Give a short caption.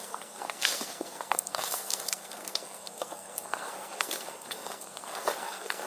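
Footsteps moving quickly through dry leaves and undergrowth, with irregular crackles and snaps of twigs.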